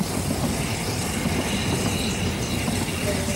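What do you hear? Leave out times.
Ffestiniog Railway double Fairlie steam locomotive working uphill with its train, a steady running noise.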